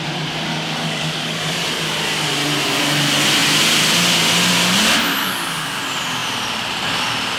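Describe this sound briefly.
Turbocharged diesel super farm pulling tractor running flat out down the track.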